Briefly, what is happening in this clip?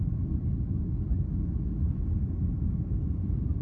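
Inside the cabin of a Boeing 767-300 taxiing: a steady low rumble of the jet engines at taxi power and the rolling airframe, with faint steady engine tones above it.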